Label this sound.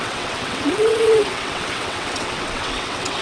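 bird call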